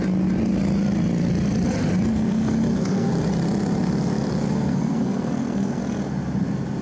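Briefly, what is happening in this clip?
Diesel engines of a mini excavator and a dump truck running, the excavator's engine note rising and falling under hydraulic load as it swings and dumps soil into the truck bed.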